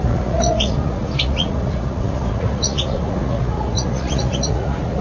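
European goldfinches giving short, high chirps, scattered singly and in quick pairs, over a steady low background noise.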